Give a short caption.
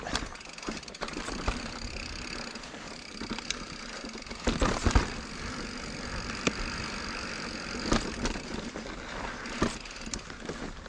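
2021 Giant Reign Advanced Pro 29 full-suspension mountain bike ridden over dirt and rock singletrack: a steady rush of tyre noise with frequent knocks and rattles from the bike.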